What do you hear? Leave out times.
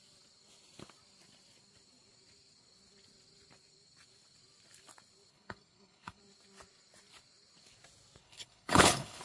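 Steady high insect buzzing, with scattered light snaps and rustles of twigs.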